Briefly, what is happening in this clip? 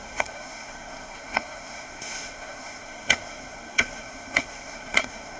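Kitchen knife slicing a small pickled cucumber on a wooden cutting board.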